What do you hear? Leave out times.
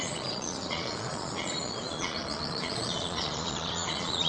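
Mixed birdsong from several small birds, many short chirps and trills throughout.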